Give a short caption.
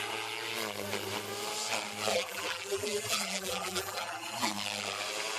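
Devil 420 electric RC helicopter flying aerobatics: the rotor blades' buzz and motor whine rise and fall in pitch continuously as the load changes with each manoeuvre, over a steady rushing blade hiss.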